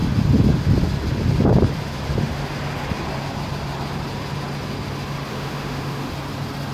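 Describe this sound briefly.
Road traffic passing on the street, over a steady low hum, with some quiet voices.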